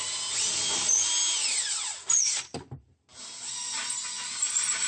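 Makita 18V cordless drill running a bit through the wooden sink-cabinet panel for a pilot hole, its whine falling as it slows about two seconds in. After a brief break with a knock, the same drill runs again, now driving a hole saw through the panel.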